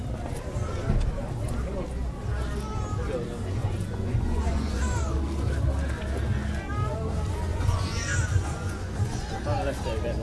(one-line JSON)
{"title": "Upper Gardener Street/Kensington Market, Brighton", "date": "2010-02-21 16:32:00", "description": "A Saturday afternoon walk in the North Laines, Brighton. Northwards through the street market in Upper Gardener Street before turning right and right again and heading south down Kensington Gardens (which isn’t a garden but a street of interesting shops)…During my walk down Kensington Gardens I popped into the Crane Kalman Gallery to look at a series of Rock Photographs they have on dislay", "latitude": "50.83", "longitude": "-0.14", "altitude": "19", "timezone": "Europe/London"}